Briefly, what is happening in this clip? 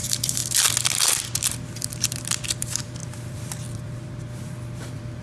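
Foil wrapper of a Topps trading-card pack being torn open by hand.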